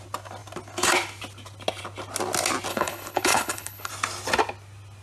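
Cardboard box handled by hand and a clear plastic case slid out of it: a sharp click about a second in, then scraping and rustling of plastic against cardboard, with a few more small clicks near the end.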